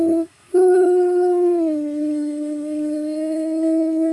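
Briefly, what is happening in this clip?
A woman humming two long, steady held notes with a short break between them.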